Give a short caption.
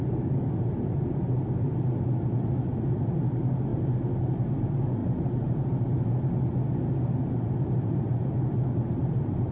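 Steady low drone of a jet airliner's cabin in flight: engine and airflow noise heard from inside the cabin, unchanging throughout.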